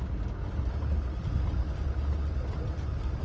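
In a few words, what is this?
engine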